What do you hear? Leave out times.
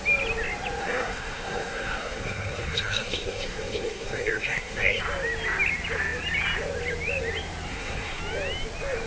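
Countryside dawn chorus: many birds chirping and singing at once, with a dense string of short, low repeated calls beneath them.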